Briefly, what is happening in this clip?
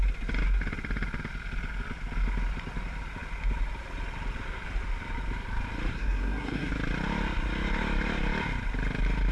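Dirt bike engine running off-road, its revs rising and falling as the bike works over rocky ground, with a few sharp knocks along the way.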